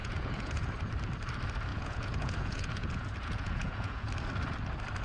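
Mountain bike ridden over a rough, stony trail: a steady low wind rumble on the action-camera microphone, with a fast, irregular clatter of tyres and frame over loose rock.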